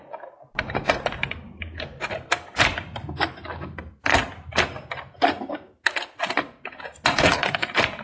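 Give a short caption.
Plastic buttons and claw mechanism of a small toy ball claw machine clicking and knocking over and over as it is played, with small plastic balls clattering and dropping into the prize tray.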